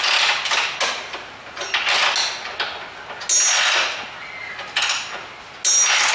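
Socket ratchet clicking in uneven bursts of strokes as a 19 mm bolt on a tow bar is wound in, with metal tool-on-bolt knocks; the loudest strokes come about three seconds in and again near the end.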